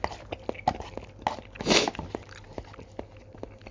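Close-miked chewing of spicy Buldak stir-fried ramen noodles mixed with fried chicken bits: a run of small mouth clicks and smacks, with a louder noisy rush about two seconds in.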